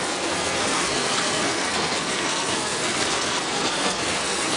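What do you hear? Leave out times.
Steady rain falling, an even dense hiss of drops.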